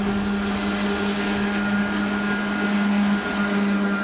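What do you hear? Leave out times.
A freight train headed by two Indian Railways electric locomotives, one a WAG-5, approaching and passing at speed.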